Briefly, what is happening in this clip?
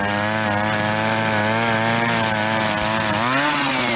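A 25cc two-stroke string trimmer running at high speed, its head cutting grass.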